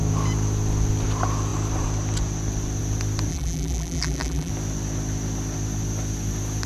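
Boat motor running steadily at slow trolling speed, a low hum with a constant high-pitched whine over it. A quick run of clicks comes near the end.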